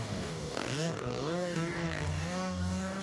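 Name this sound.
RC boat engine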